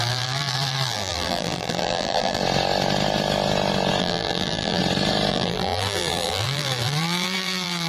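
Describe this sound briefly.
Two-stroke petrol chainsaw running under load as it saws through a thick log.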